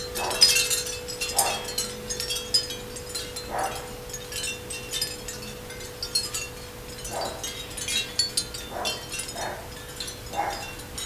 I love reading on the deck, to the sound of oystershell windchimes in the gentle morning breeze. Sometimes the wind kicks up high enough to engage the big 55" Corinthian Bells windchimes. Inside, Desi alerts to somebody walking by on the street and has to come out to sniff the air.